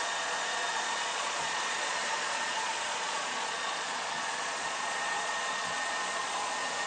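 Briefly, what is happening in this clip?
Handheld hair dryer running steadily: a rush of air with a steady high-pitched motor whine on top.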